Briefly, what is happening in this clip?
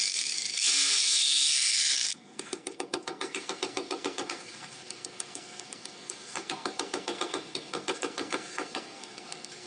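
Corded rotary hammer drill boring into a cement-rendered arch.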